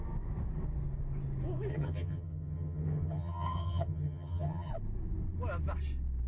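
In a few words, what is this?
car engine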